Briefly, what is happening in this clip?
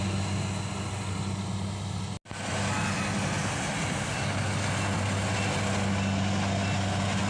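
Kubota crawler combine harvester running steadily while cutting and threshing rice, a loud even engine hum with the clatter of the machine.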